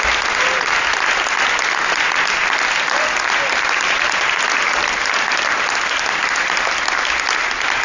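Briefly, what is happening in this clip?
Audience applauding, a dense patter of many hands clapping, with a few sharper individual claps standing out.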